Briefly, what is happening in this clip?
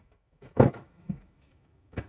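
Scattered light clicks and knocks from hands handling a road bicycle and tools, about a dozen, irregularly spaced.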